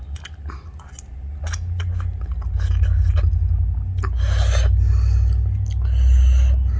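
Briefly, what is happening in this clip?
Close-up chewing and mouth sounds of a person eating instant noodles, with small clicks of a fork against the plate.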